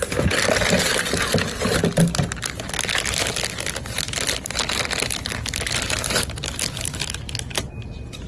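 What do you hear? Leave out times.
Clear plastic bags crinkling and rustling as the parts of a dent repair kit are handled and unpacked, in irregular spells. Scattered light knocks.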